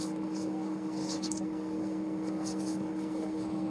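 Dry tissue rubbed across the lips to wipe off lipstick: a few short, faint papery rustling strokes, the loudest about one and a half seconds in, over a steady low hum.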